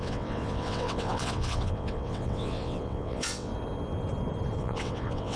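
Go stones clicking against each other in a wooden bowl as fingers pick through them, with a louder single click about three and a half seconds in and a run of small clicks near the end.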